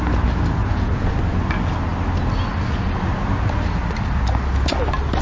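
Tennis ball being struck by a racket and bouncing on a hard court: a few sharp pops near the end, over a steady low rumble.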